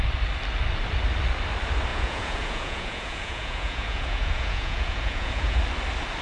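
Airbus A320's twin IAE V2500 jet engines at climb power, a steady rushing rumble as the airliner climbs away after takeoff.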